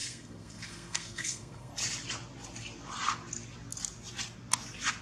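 Irregular short clicks and crackles, about a dozen scattered through, over a faint low steady hum.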